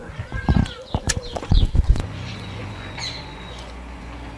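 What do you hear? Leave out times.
Birds calling and chirping in the open air.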